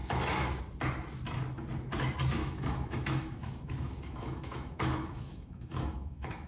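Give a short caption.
Handling noise of an OB pipe-plug applicator tool: irregular clicks, knocks and scrapes as its long metal rod is worked inside the plastic inlet fitting of a water-meter stand to free the plug, over a low steady hum.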